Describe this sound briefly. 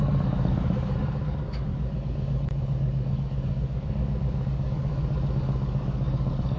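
Volkswagen Karmann Ghia's air-cooled flat-four engine idling steadily.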